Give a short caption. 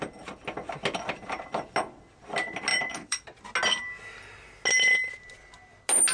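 Socket ratchet clicking in quick runs as the bolt of a van's rear bump stop is undone. Several ringing metal clinks follow.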